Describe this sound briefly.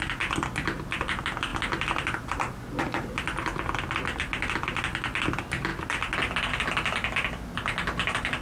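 Mechanical keyboard with lubed Sea Salt switches in a Geon F1-8X being typed on, with a pebble-like clack.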